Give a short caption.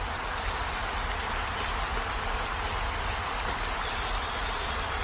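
Steady rain falling, an even hiss with a low rumble beneath.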